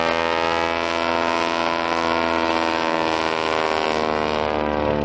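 Aerobatic biplane's engine and propeller droning loudly as it flies by, a steady many-toned drone whose pitch sinks slightly in the later seconds.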